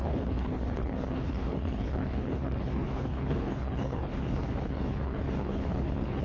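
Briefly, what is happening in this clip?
KTM Duke 390's single-cylinder engine, fitted with an SC-Project aftermarket exhaust, running steadily at high revs with the throttle held near top speed, about 120–140 km/h, under heavy wind blast on the microphone.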